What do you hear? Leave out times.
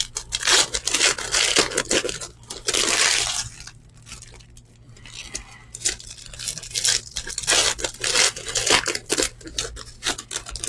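Foil trading-card pack wrappers being torn open and crinkled by hand, in four clusters of crackling with short pauses between them.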